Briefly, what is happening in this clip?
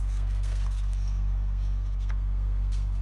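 Paper sheets being turned over and smoothed flat by hand, rustling softly several times, over a steady low electrical hum.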